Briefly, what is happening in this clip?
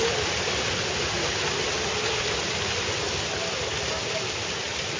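Fountain water jets spraying and splashing down into the pool: a steady, even rushing of falling water.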